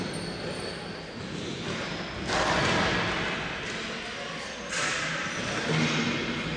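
Ball hockey game play in an echoing arena: indistinct players' shouts with knocks of sticks and the ball on the floor and boards, and two swells of louder noise about two and four and a half seconds in.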